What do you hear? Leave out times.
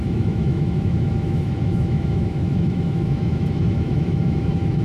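Boeing 777-200 cabin noise in the climb after takeoff: a steady, loud low rumble of engines and airflow.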